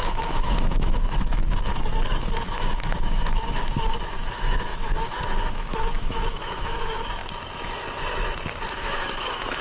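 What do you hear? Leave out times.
Electric whine of an RC rock crawler's sensored brushless motor and geared drivetrain as it crawls over wet rock.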